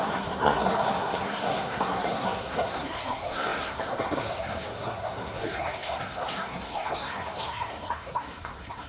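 A stream of urine splashing into toilet water, getting gradually quieter as it tapers off.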